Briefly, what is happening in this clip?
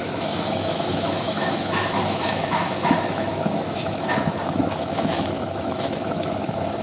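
Steady hiss of a gas burner under tomatoes roasting and sizzling on a steel grater, with a few sharp clicks of metal tongs against the grater as they are turned.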